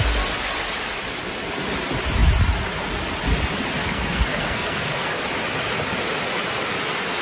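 Water rushing steadily as the Nixenfall, a tall alpine waterfall, pours into its pool and the stream cascades below. It is an even hiss, with a brief low rumble about two and a half seconds in.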